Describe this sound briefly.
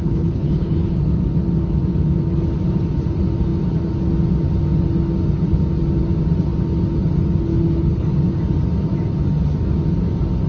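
Steady cabin noise inside an Airbus A320-214 on the ground with its CFM56 engines at idle: a low rumble with a steady hum over it.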